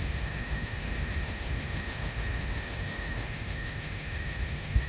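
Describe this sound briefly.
Cricket chirping in a fast, even pulse over a faint low rumble.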